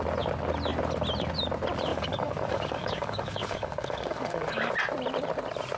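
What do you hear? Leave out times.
A crowd of ducklings peeping all at once, many short high chirps overlapping, over the clicking and tapping of their bills pecking at feed in a tray.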